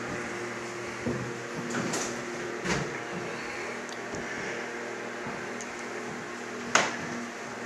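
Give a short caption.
Steady mechanical hum of a room appliance or air-handling unit.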